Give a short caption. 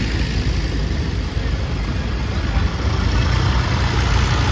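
Vintage tractor engines running as a steady low rumble.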